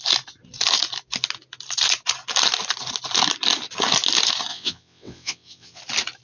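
Waxed paper wrapper of a 1990 Topps baseball card pack torn open and crinkled by hand: a dense run of crackling tears for about four seconds, then a few fainter crinkles.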